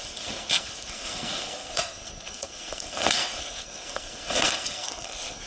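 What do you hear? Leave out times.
A large Busse knife chopping into an upright wooden stake.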